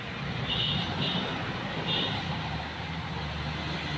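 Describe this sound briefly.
Heavy diesel trucks' engines drone steadily as they labour up a steep hill, with a loaded cargo truck pulling slowly in low gear.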